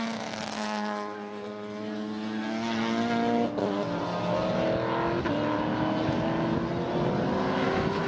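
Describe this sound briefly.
V8 Holden Commodore race car engine at high revs, its pitch climbing through the gears and dropping off as it lifts and changes down.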